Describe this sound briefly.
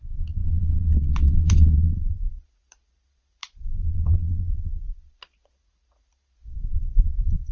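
Typing on a computer keyboard: scattered key clicks as code is entered.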